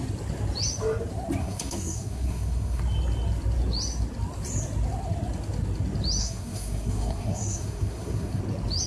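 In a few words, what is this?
bird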